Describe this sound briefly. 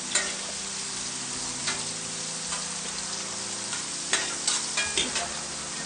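Steak, scallops and vegetables sizzling on a hot flat-top griddle, a steady frying hiss. Over it come about half a dozen sharp clicks and scrapes of a metal knife and spatula striking and sliding on the griddle plate.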